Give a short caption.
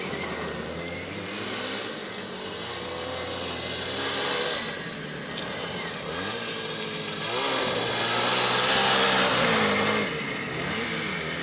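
Two-stroke motorcycle engine revved hard, up and down over and over, while the rear tyre spins in loose gravel during burnouts and donuts.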